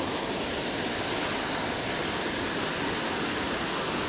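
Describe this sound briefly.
Steady rush of a waterfall, an even noise that holds constant.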